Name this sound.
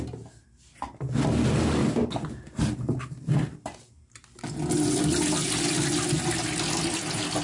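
pouring liquid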